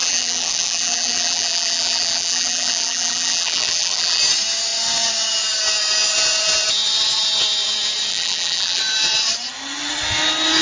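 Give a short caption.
Handheld angle grinder with a cut-off disc. First a few light metallic clicks and knocks as the disc is fitted.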